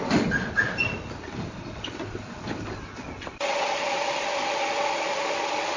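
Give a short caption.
Large horizontal band sawmill running with a steady machine hum and whine.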